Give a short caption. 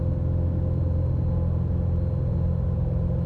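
Cessna 182's engine and propeller at climb power just after takeoff: a steady, even drone with a constant hum over it.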